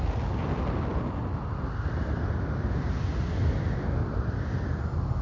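Designed sci-fi alien-planet ambience: a loud, dense rumble with a whooshing layer that swells and falls in slow waves.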